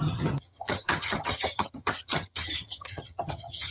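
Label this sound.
hammer on wood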